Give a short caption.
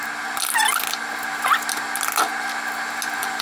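Rubber spatula slapping the back of a halved pomegranate held over a mixing bowl, repeated irregular smacks that knock the seeds loose into the bowl.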